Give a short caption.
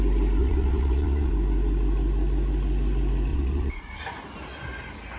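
A vehicle engine runs steadily while a car is loaded onto a flatbed tow truck.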